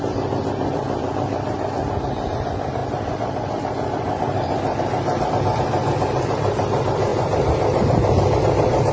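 Drum-type poultry plucker running empty: its electric motor spins the rubber-fingered plate at the bottom of the drum, with water spraying inside. A steady mechanical hum that grows a little louder near the end.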